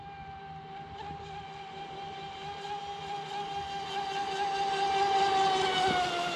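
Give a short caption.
Pro Boat Impulse 32 RC deep-vee boat's brushless electric motor whining at speed.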